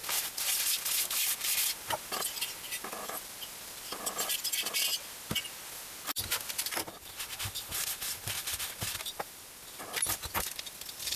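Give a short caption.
Finned engine cylinder rubbed back and forth on a sheet of abrasive paper to true its face.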